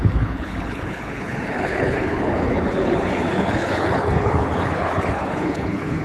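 Steady rushing noise of wind buffeting a phone's microphone, mixed with the rumble of highway traffic, swelling slightly a couple of seconds in.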